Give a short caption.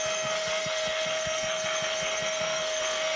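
Tamashio cordless handheld vacuum cleaner/blower running at full speed: a steady high whine from its small motor over the rush of air, strong airflow.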